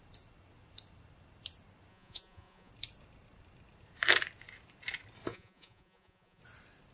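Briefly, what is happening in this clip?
Small magnetic balls clicking sharply together one at a time as they snap into place, with a few short rattling bursts of many balls shuffling against each other.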